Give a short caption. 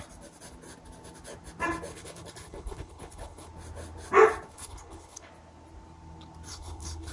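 Pastel pencil scratching on Pastelmat sanded pastel paper in quick, short strokes.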